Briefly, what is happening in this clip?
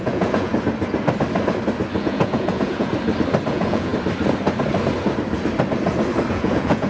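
Coal cars of a long freight train rolling past at close range: a steady rumble of steel wheels on rail with a continuous clickety-clack of wheels striking the rail joints and crossing.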